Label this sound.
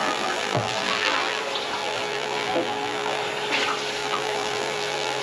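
running water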